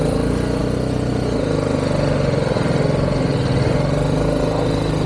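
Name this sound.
motorcycle engine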